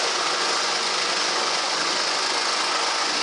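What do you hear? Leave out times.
Helicopter hovering low overhead: a loud, steady drone of rotor and turbine engine with a few steady tones running through it.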